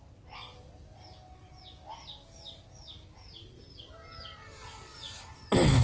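Small bird chirping over and over, short downward-sliding chirps two or three a second. Near the end a loud, brief rush of noise cuts in.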